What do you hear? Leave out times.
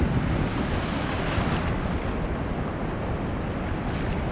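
Shallow ocean surf washing and foaming around a wader's legs, with wind buffeting the microphone.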